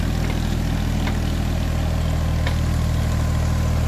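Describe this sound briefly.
Automatic clay brick making machine running, its engine giving a steady low hum.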